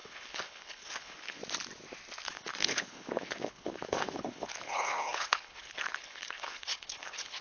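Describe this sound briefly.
Footsteps crunching and scuffing on a stony dirt road at a steady walking pace.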